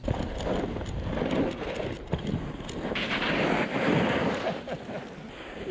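Wind rushing over the microphone and the hiss and scrape of a snowboard and skis sliding over snow during a descent. About five and a half seconds in, a person calls out one drawn-out, slightly falling note.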